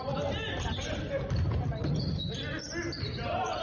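Basketball dribbled on a hardwood gym floor during live play, the bounces echoing in the hall, with players' and spectators' voices calling out over it.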